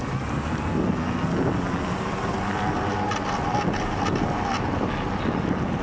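Bicycle riding along a paved path: tyres rolling and wind on the microphone, with a steady low drone underneath and a few faint ticks.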